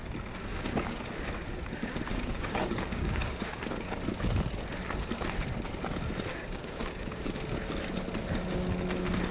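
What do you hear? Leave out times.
A mountain bike rolling down a dirt trail: tyre noise and wind rushing on the action camera.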